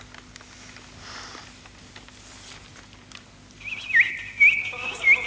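A man's whistled imitation of a bird call: near quiet at first, then about four seconds in a loud, high whistle with quick chirping upward flicks, repeated several times. The call is taken for a great tit.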